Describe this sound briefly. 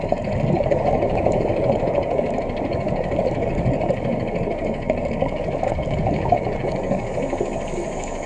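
Steady crackling underwater noise picked up by a camera in a waterproof housing.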